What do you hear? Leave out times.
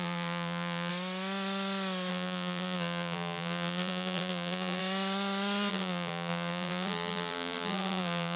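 Stihl MS 201T top-handle chainsaw revving up and cutting wood, its engine pitch wavering as it bogs and recovers under load in the cut.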